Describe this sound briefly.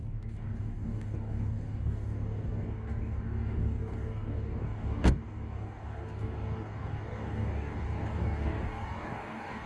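Mercedes-AMG C43's twin-turbo V6 idling steadily.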